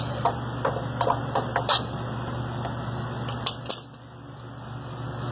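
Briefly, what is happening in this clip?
A steel bottle jack clinking and knocking against the steel plates of a homemade truss-plate press as it is handled.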